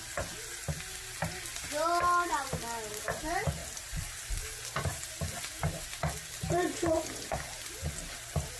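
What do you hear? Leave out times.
Minced garlic sizzling in hot oil in a nonstick frying pan as a wooden spatula stirs it, with frequent sharp taps and scrapes of the spatula on the pan.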